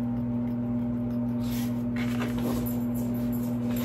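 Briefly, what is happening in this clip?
Steady low electrical hum, with faint, short rustles and light scrapes from thin wooden kit pieces and paper being handled and marked with a pencil.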